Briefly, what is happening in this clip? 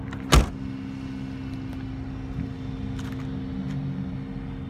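Subaru Sambar KS4 kei truck's 660 cc four-cylinder engine idling steadily.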